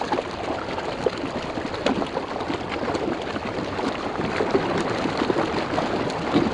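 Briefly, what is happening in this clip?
Constant splashing and churning of water from a packed shoal of fish thrashing at the surface in a feeding frenzy, full of small quick splashes over a steady rush of water.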